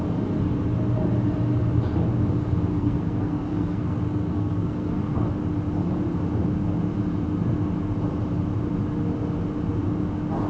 berlin, lafayette building, parking area
soundmap d: social ambiences/ listen to the people - in & outdoor nearfield recordings
Berlin, Germany, 20 May 2009